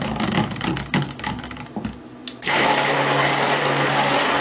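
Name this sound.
stick blender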